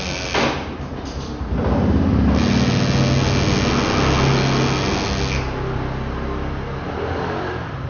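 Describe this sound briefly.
Pneumatic hand engraver (Andu air engraver) hammering its graver into a metal Harley-Davidson engine cover.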